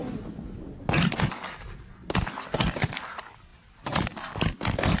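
A volley of shotgun fire from several hunters shooting at incoming ducks: one shot about a second in, then two quick clusters of shots, roughly eight blasts in all, fired in rapid, irregular succession.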